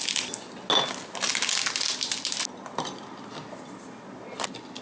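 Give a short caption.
Plastic packaging crinkling in two long handfuls, typical of a bread wrapper being opened and slices of packaged whole wheat toast taken out.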